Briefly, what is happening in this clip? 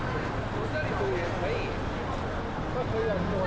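A car passing close by on the street.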